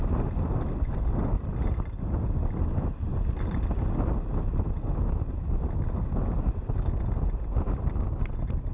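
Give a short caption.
Wind rushing and buffeting over the microphone of a camera on a mountain bike descending a rough dirt trail, with scattered clatter and knocks from the bike running over the loose ground.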